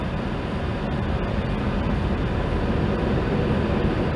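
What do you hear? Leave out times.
Automatic car wash gantry running over a car.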